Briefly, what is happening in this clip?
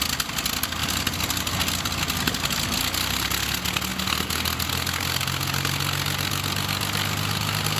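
Rolls-Royce Merlin V12 aero engine running at idle with a steady low note.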